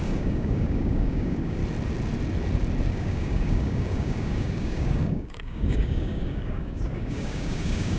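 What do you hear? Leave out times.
Wind rushing over an action camera's microphone in paraglider flight.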